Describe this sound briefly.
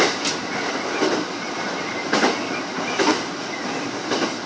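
JR East 209 series electric train running, heard from inside the leading car. A steady rumble of wheels on rail, with repeated sharp clicks as the wheels pass over rail joints.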